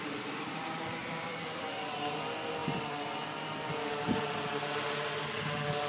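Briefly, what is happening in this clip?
Multirotor drone's electric motors and propellers whirring in flight.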